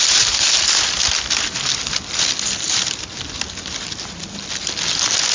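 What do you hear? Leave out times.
Dry fallen leaves crinkling and rustling as a fox kit stirs and pushes its way up from underneath them, in irregular crackles.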